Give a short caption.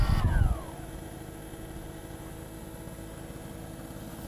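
Quadcopter drone's motors and propellers, heard from its own onboard camera: a loud, steady buzzing hum.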